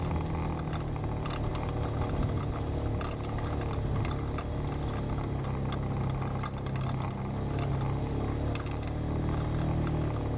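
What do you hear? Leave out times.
Polaris RZR 570 side-by-side's single-cylinder engine running under way on a trail.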